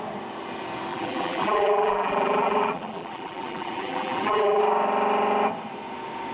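K32L slant-bed CNC lathe running and taking repeated cuts on a workpiece in its chuck. A buzzing tone comes with each cut for about a second, three times about three seconds apart, over the machine's steady running noise.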